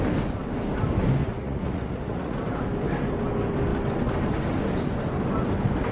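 Cabin noise of an Irisbus Citelis city bus under way: steady engine and drivetrain sound, with the interior fittings rattling.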